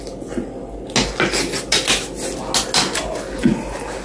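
Crunchy chewing of a mouthful of salad: a run of sharp, crisp crunches that starts about a second in and stops shortly before the end.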